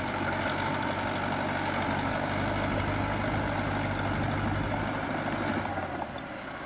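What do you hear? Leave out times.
Caterpillar D3K2 crawler dozer's four-cylinder diesel engine running steadily as the dozer pushes dirt.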